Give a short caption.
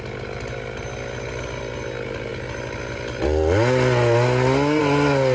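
Gas chainsaw cutting into a eucalyptus trunk.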